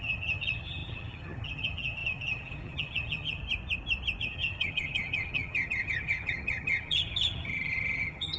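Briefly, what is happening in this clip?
Mockingbird singing a long, unbroken run of varied phrases, mimicking other birds. Each phrase is a quick series of the same note repeated several times before it switches to a new one, over a low steady rumble.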